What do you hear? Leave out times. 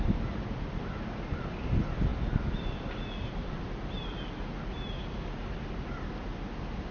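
Birds calling outdoors.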